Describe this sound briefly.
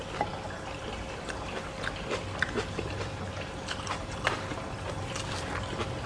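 Eating sounds from people eating rice, fried fish and raw vegetables by hand: chewing and crunching with irregular sharp clicks of food and fingers on plates, over a faint steady hum.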